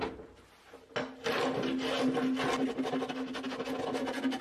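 Wood being hand-sanded: a fast, steady back-and-forth scrubbing over the face of a laminated 2x6 board frame, starting about a second in after a light knock.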